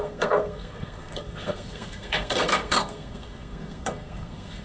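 Light metallic clicks and clinks of a spanner and pipe nut as the water-pipe connection under an electric geyser is loosened. There is a short run of clicks between two and two and a half seconds in and a single sharper click about a second later.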